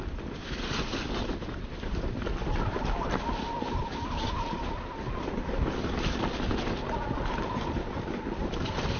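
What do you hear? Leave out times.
Mountain bike descending a rough, rooty trail: a continuous rattle and clatter of tyres, chain and frame over roots, with many sharp knocks over a steady rumble.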